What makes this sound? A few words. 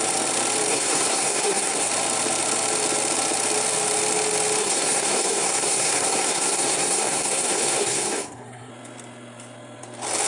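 sewing machine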